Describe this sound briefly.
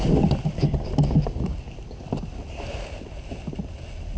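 Handling noise in a sit-on plastic kayak.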